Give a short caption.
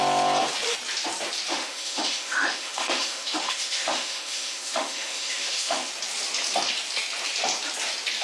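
A small electric pump hums steadily at a constant pitch as it forces water through a needle into raw chickens to plump them with water.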